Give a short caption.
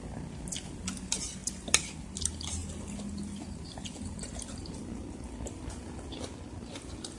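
A person eating close to the microphone: faint chewing, with scattered light clicks and scrapes of a metal spoon on a plate of rice.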